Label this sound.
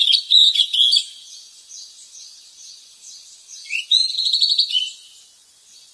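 bird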